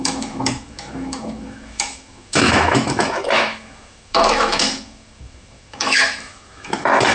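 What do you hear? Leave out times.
Metal hand tools clinking and scraping.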